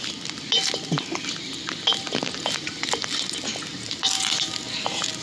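Wooden spatula stirring and scraping pieces of dried coconut on a hot iron tawa, with scattered sharp clicks and knocks, some with a brief metallic ring, clustering most densely about four seconds in.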